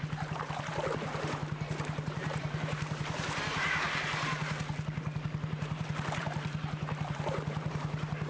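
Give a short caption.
Fishing boat's engine running steadily, a low, even throb that never lets up, with water splashing and churning over it.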